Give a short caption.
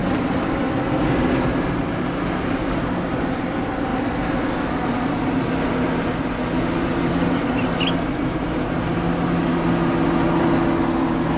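Cabin noise of a Jeep Wrangler driving on a paved road.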